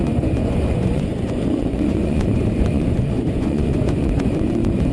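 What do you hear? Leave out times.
A motorcycle being ridden through town, heard from a camera on the rider's helmet: the engine running under a heavy, steady rush of air noise.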